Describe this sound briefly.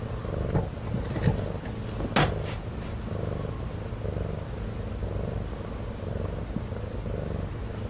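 Mother cat purring steadily and rhythmically while nursing her kittens. A few light clicks.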